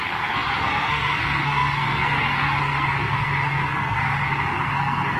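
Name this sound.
ambient noise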